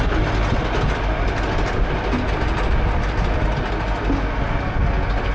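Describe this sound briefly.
Tractor engine running steadily under load as it pulls a mounted disc plough through dry soil, with the rumble of the discs turning the clods.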